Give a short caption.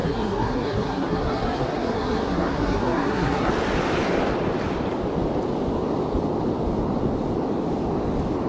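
Ocean surf breaking and washing up the beach in a steady rush, swelling brighter now and then as waves break, with wind buffeting the microphone.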